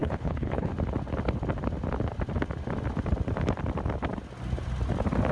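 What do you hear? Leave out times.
Wind buffeting the microphone on a moving motor trike, with the trike's engine and road noise underneath.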